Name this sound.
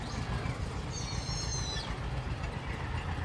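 tractor engine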